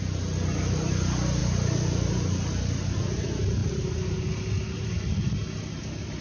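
A motor vehicle engine running steadily with a low hum, growing louder about half a second in and easing off near the end.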